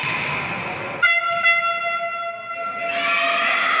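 A loud horn blast starts suddenly about a second in and holds one steady note for nearly two seconds, over the noise of a sports-hall crowd.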